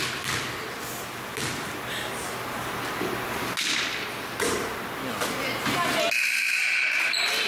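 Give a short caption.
Basketball bouncing on a hardwood gym floor during a free throw, several sharp bounces unevenly spaced, over voices in the gym.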